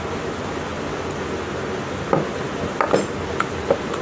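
Diesel engine cylinder head and its valves being handled on a workbench: a handful of short metal clinks and knocks in the second half, the loudest pair about three seconds in, over a steady background hiss.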